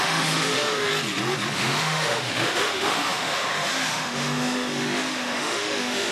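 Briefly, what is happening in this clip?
Chevy Gone Mad mud truck's engine running hard through a mud pit at high throttle, its pitch rising and falling several times as the throttle is worked.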